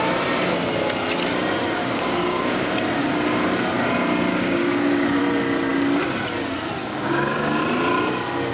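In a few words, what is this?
armoured vehicle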